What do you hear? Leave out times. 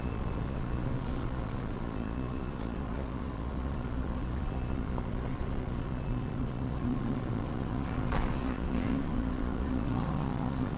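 Steady mechanical hum of a convenience store's refrigerated cases and ventilation.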